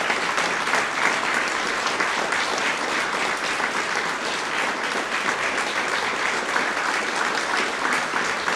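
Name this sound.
applause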